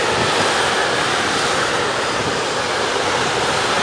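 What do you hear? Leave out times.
Container freight train passing a station platform without stopping.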